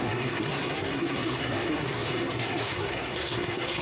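A stream of water running from a rooftop solar water heater's outlet pipe into a plastic bucket, a steady splashing pour.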